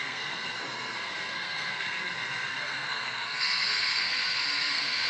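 Steady background noise of model trains running in an exhibition hall, with faint steady high tones. About three and a half seconds in, a steady high hiss starts abruptly.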